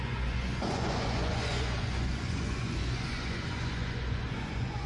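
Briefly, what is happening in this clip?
Electric RC cars running on an indoor go-kart track, their motors and tyres heard over the hall's noise.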